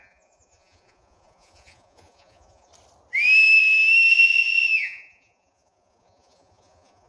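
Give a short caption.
Six loud, steady-pitched whistle blasts, the later ones longer.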